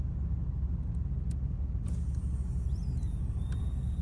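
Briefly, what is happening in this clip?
1985 Oldsmobile Delta 88 engine idling steadily just after a cold start, heard from inside the cabin. It sits at a high idle on the choke and bucks a little.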